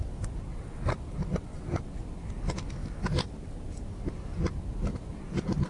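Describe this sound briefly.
Irregular clicks and light knocks from hands working plastic parts and a spring hose clamp around a dishwasher drain pump and its drain hose.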